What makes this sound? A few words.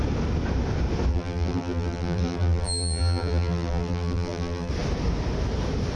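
metro train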